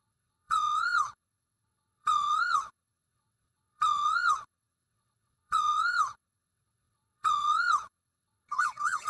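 Male Asian koel calling: five loud single calls about a second and a half apart, each rising and then dropping away. They are followed by a quick run of about eight short rising notes, then one more call near the end.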